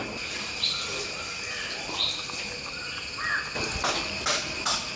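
Crows cawing now and then over a steady high insect drone. Near the end comes a quick run of sharp clicks and crackles as banana leaves are handled against a steel plate.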